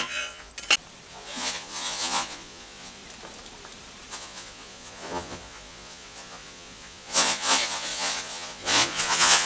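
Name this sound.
rake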